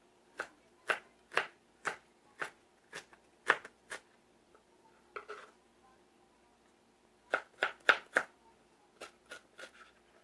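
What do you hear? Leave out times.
Kitchen knife chopping peeled ginger on a plastic cutting board.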